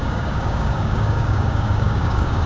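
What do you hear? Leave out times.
Steady low rumble of outdoor background noise, with a few faint, brief high chirps scattered through it.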